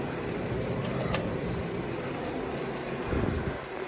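An elevator's hall call button (ADAMS type) pressed, giving two light clicks about a second in, press and release, with the button lighting up. Under it runs a steady background hum, with a brief low rumble near the end.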